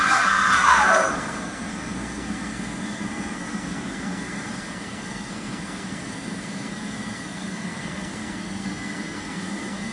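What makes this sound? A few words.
machining centre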